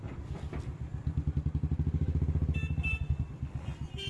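Motorcycle engine running with a rapid low pulsing exhaust beat that grows louder about a second in as the bike pulls away, with a couple of short high beeps near the end.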